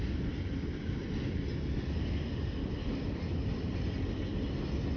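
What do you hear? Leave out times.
A freight train of phosphate hopper wagons rolling past close by: a steady, loud rumble of steel wheels on the rails.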